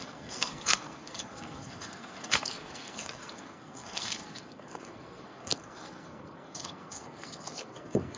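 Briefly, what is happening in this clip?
Footsteps crunching irregularly on a trail, with sharp scuffs and clicks over a steady background hiss.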